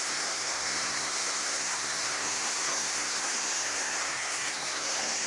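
Steady, hissing rush of a waterfall about 35 metres high.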